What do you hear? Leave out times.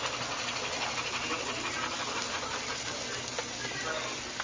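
A steady hiss from a pot of cauliflower cheese soup heating on the stove, with the crinkle of a plastic bag of shredded cheese being handled.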